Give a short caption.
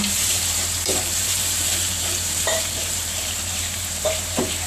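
Chopped shallots and garlic sizzling in oil in a wok while a spatula scrapes and taps against the pan.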